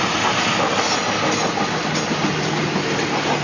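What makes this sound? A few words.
train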